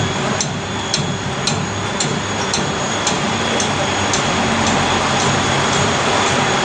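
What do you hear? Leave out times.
Two-colour dog chew extrusion production line running.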